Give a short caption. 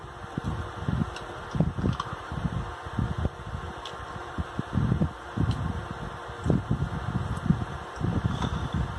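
Close-miked eating of boiled king crab and lobster.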